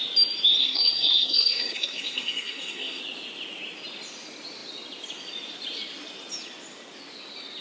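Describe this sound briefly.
Small birds chirping and twittering in a busy chorus over a faint outdoor hiss.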